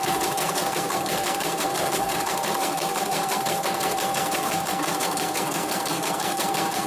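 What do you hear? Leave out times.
CNY computerized embroidery machine stitching steadily: a fast, even run of needle strokes over a constant motor whine. The machine is running smoothly again after being repaired from a total jam.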